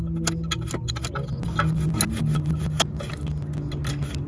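Open-end wrench clicking and scraping against a rear brake-line fitting on a brake caliper as the fitting is worked loose: scattered light metal clicks, a few a second.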